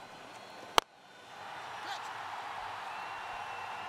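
A cricket bat striking the ball: one sharp crack about a second in, the shot that goes for four. After it, a steady background noise swells up and holds.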